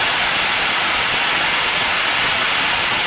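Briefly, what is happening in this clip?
Steady rushing hiss inside the cockpit of an Aero L-39 Albatros jet trainer in flight: its jet engine and the airflow around the canopy, with no change in pitch or level.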